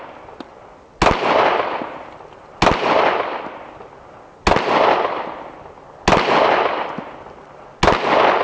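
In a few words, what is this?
pistol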